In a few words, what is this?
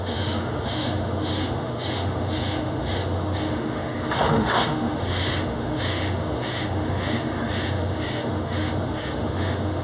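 safety razor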